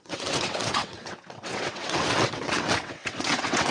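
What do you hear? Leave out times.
Clear plastic bag crinkling and rustling as it is handled and pulled open, with many quick crackles.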